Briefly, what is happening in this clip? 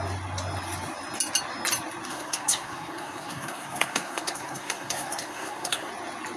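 Crispy-fried pig's head being torn apart by hand: the crackling skin snaps and crackles in many short, irregular clicks.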